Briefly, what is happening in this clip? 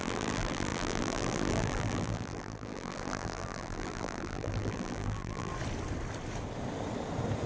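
Fast, shallow mountain river rushing over rocks as a steady, even wash of water noise.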